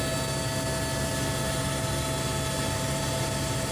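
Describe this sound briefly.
AS350 Squirrel helicopter in flight, heard from the cabin.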